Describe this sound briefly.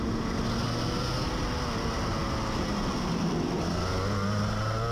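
Rotax Max Evo 125 cc single-cylinder two-stroke kart engine heard onboard at racing speed, its pitch climbing as it accelerates out of corners and falling as it slows into the next, again and again.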